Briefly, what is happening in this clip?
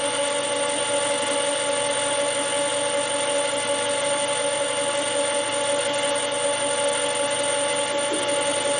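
Metal lathe running at about 320 rpm with the lead screw power feed engaged, a steady whine of several pitches, as the tool takes a light, shallow cut along an aluminium bar.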